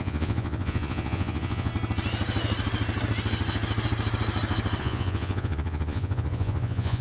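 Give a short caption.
A vehicle engine running steadily at idle, a constant low hum with an even pulse.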